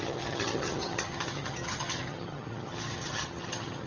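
Dog food being stirred and rattled by hand in a stainless steel bowl: light, irregular clicking and rattling of the pieces against the metal.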